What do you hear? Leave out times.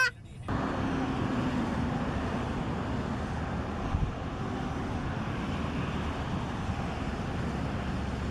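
A baby's high-pitched squeals and whiny babbling, rising and falling, over the low rumble of road noise inside a moving car.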